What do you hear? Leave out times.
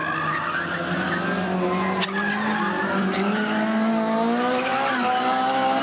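Front-wheel-drive race car engines revving, their pitch rising and falling again and again as the drivers work the throttle through the course, with tyres squealing.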